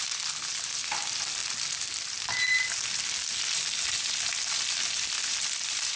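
Diced bell peppers and onion sizzling in hot olive oil in a nonstick frying pan, a steady hiss with many small crackles, as a silicone spatula stirs them.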